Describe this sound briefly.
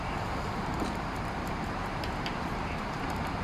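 A car fully ablaze.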